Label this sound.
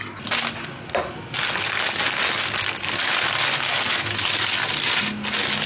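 paper wrapping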